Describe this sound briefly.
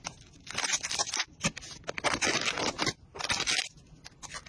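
Small clear plastic snack bags and packets rustling and crinkling as they are handled and packed, in bursts with short pauses.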